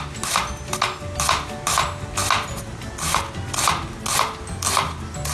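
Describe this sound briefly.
Kitchen knife slicing shallots on a wooden cutting board.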